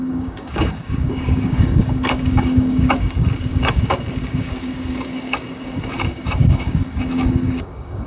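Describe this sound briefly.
Hand tools and metal parts knocking and clinking in irregular bursts during engine repair work.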